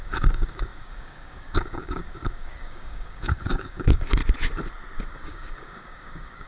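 Camera handled and pushed through leafy branches: irregular rustling and knocking, with a heavy thump about four seconds in, over a steady rush of river water.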